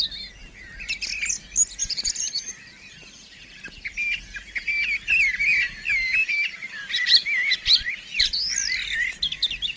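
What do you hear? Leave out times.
Recorded birdsong from a bird-sound LP.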